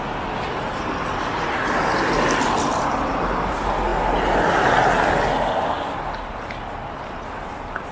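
City street traffic: a vehicle passing, growing louder in the middle and fading toward the end.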